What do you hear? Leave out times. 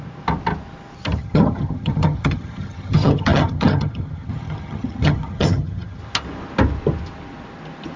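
Irregular knocks, clunks and rustles of gear being handled on a boat, a dozen or so strokes of varying loudness.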